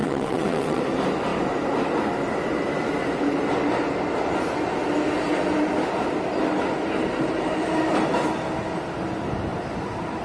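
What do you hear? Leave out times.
R46 subway train pulling out of an underground station.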